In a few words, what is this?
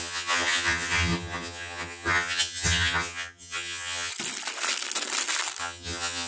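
plastic wrapper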